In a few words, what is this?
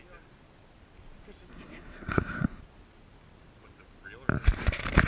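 camera handling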